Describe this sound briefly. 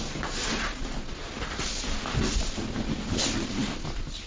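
Rustling and scraping of clothing and towel under a massage therapist's hands as the client's leg is bent and stretched and her hips are pressed over her clothes in a dry massage. The sound comes in an uneven stream of short scratches.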